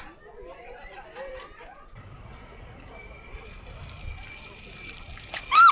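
Background chatter of passers-by, then near the end one short, loud, high-pitched scream, a person's startled cry.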